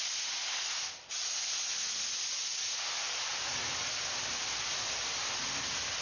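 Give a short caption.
Compressed-air paint spray gun hissing as silver metallic base coat is blended onto panels. Long passes with the trigger held are broken by a few short pauses.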